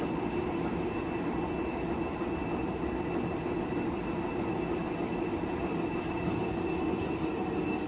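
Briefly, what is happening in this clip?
Steady low rumble of a diesel locomotive standing at rest.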